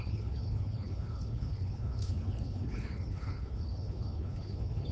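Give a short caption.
Nature ambience: birds chirping and trilling at intervals over a steady, evenly pulsed high insect chirp and a constant low rumble.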